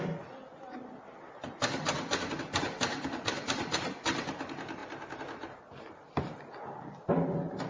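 Manual typewriter being typed on fast: rapid clattering keystrokes that start about one and a half seconds in, break off briefly a little past the middle, then carry on.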